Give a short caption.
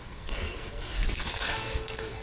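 Handling noise of a phone held close: scattered clicks and knocks with bursts of rustling.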